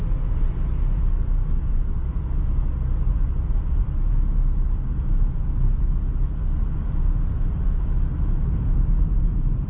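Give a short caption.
Renault Trafic van driving, heard from inside the cab: a steady low rumble of engine and road noise.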